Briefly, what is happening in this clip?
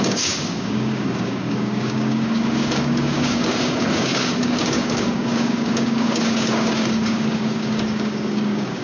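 New Flyer D40LF diesel bus running, heard from inside the cabin.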